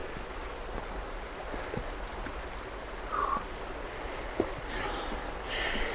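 Small mountain stream trickling and splashing over rocks, a steady rush of running water. A few faint footstep ticks, distant voices from about two-thirds of the way in, and a brief louder rustle near the end.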